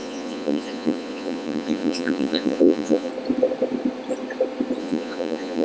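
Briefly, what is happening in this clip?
Soft, irregular squelches and small ticks of a piping bag being squeezed, laying a whipped-cream shell border around a cake's base, over a steady hum.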